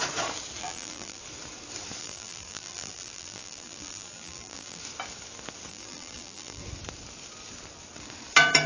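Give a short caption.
Asparagus sizzling in butter in a cast-iron skillet, with a metal spoon working through the pan.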